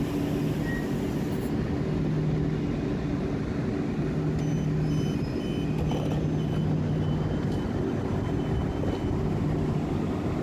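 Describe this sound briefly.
Southern Class 377 Electrostar electric multiple unit at the platform, giving a steady low hum and rumble from its onboard equipment.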